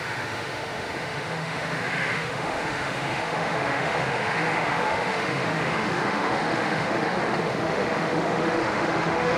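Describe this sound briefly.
Police helicopter flying low overhead: a steady drone of rotor and turbine with many even tones.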